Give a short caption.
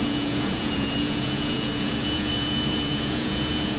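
RIDGID K9-306 flex-shaft drain machine running, spinning its cable inside a grease-clogged 3-inch drain line.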